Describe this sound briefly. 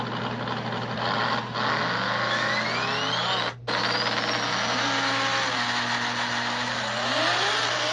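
Drag cars on a no-prep drag strip run loud at the line.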